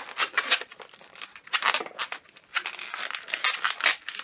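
Latex twisting balloon squeaking and rubbing against itself as it is twisted into bubbles, in an irregular string of short squeaks.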